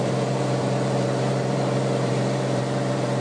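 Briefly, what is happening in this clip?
Cirrus SR20 light aircraft's six-cylinder piston engine and propeller running at a steady drone, one constant pitch with a hiss over it and no change in power.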